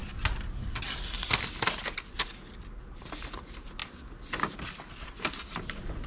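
Sheets of printed paper rustling and crinkling as they are handled, a run of irregular crackles.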